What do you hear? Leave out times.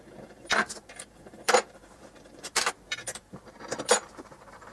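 Metal parts being handled on a workbench: irregular sharp clinks and knocks as aluminium plates, bolts and steel rods are picked up and set down.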